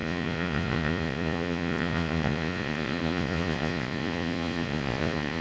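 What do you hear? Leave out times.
Freight train of grain hopper wagons rolling past close by at a steady speed: a continuous loud rumble and clatter of steel wheels on the rails.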